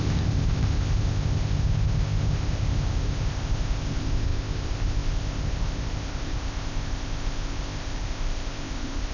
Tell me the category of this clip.
Soundscapes > Nature